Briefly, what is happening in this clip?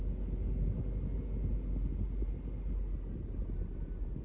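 Car road noise heard from inside the cabin.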